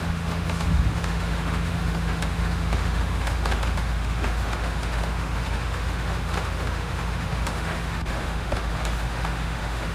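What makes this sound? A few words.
rain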